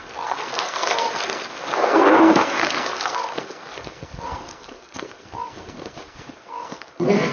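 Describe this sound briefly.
Two grizzly bears fighting, growling and roaring at each other.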